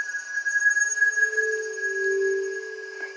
Hlevnik, Dobrovo v Brdih, Slovenia - BIOACOUSTICS SOUNDS OF OLIVES & OLIVE TREE
Bio Acoustics Sound Recordings Of Olive Tree in Hlevnik, Goriska Brda in the hot summer afternoon in July 2020. I recorded the session of Olive Tree Bio Data Recording Signals.
Ableton Live Software
BioData Recording Device
Slovenija, July 2020